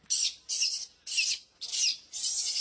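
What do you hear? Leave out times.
Infant macaque screaming in distress.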